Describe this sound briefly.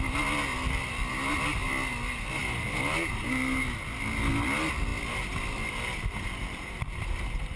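Motocross dirt bike engine revving up and falling off again and again around the track, with its pitch rising and dropping, under a rush of wind noise on the microphone.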